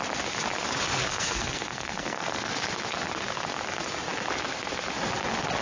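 Light rain falling, close drops ticking irregularly over a faint steady hiss.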